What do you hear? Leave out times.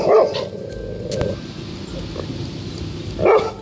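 Goldendoodle barking.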